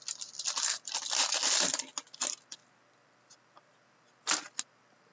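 Trading cards being handled and slid against one another: a rapid run of clicks and scrapes that builds about half a second in and fades out, then two sharp clicks near the end.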